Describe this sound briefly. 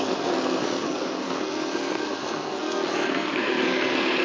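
Honda Gyro Up scooter's 50 cc two-stroke single-cylinder engine idling steadily.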